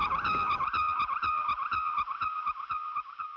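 A steady high-pitched squeal that wavers about four times a second, with faint ticks at the same rate, fading out near the end.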